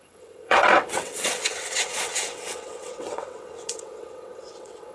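Metal parts of a sailboat cabin lock clicking and rattling as the lever hub is turned and worked out of the lock case by hand. A sharp metallic click comes about a second in, then a run of lighter clicks and scrapes, and one more click near the end.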